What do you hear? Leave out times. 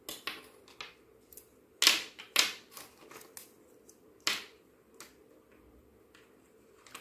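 Small hard-plastic toy kitchen pieces (cutlery, cups, a little pot) being handled and set down on a table: irregular light clicks and taps, with a few louder clacks.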